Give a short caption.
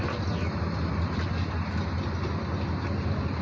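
Bangladesh Railway intercity passenger coaches rolling past close by: a steady rumble of wheels on the rails with irregular clicks and knocks from the running gear.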